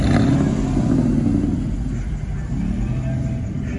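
Car engine running and revving, with a loud, low exhaust note that rises and falls in pitch.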